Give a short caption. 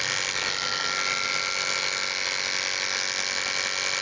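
Electric dog grooming clippers fitted with a #40 blade running with a steady buzz, clipping the hair on the inside of a dog's ear.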